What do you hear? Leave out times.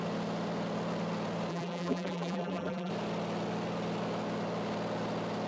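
Floatplane's piston engine and propeller running steadily, heard from aboard as the plane moves across the water.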